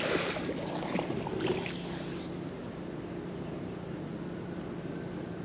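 Heavy magnet-fishing magnet splashing into river water at the end of a throw, the splash dying away over about two seconds, over a steady low hum.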